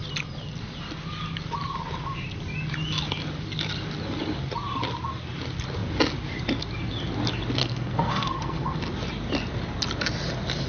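Close-up eating sounds: people biting and chewing fish-sauce fried pork and sticky rice, with many sharp crunchy clicks. Faint short chirps come a few times in the background.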